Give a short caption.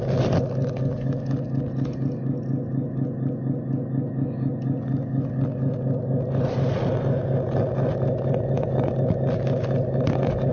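Small electric hydraulic pump of an RC dump truck running with a steady, rapidly pulsing hum, with a few short knocks now and then.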